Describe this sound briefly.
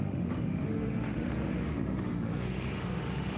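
Several dirt bikes racing on a motocross track, their engines revving up and down as the riders approach over the dirt, with people's voices underneath.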